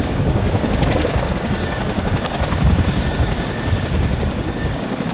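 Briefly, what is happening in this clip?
Two CH-47 Chinook tandem-rotor helicopters running close by, one on the ground with rotors turning and one hovering low.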